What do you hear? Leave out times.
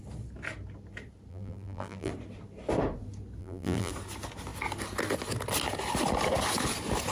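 Cardboard boxes being handled.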